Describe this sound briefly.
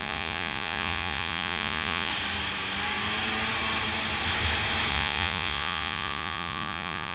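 Snowmobile engine running steadily under way, its pitch rising and falling with the throttle.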